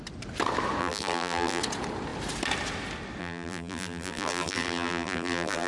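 Tennis rally on a hard court: sharp pops of racquet strikes and ball bounces, the strongest about every two seconds, over a low steady arena hum.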